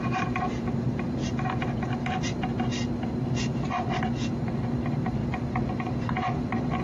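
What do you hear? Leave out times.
Ballpoint pen writing on paper: faint, short scratching strokes and ticks as letters and symbols are drawn, over a low steady hum.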